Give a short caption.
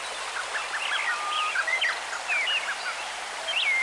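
Small birds chirping and twittering, many short overlapping calls over a faint outdoor hiss.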